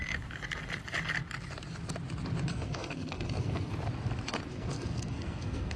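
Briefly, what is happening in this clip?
Steady street traffic rumble.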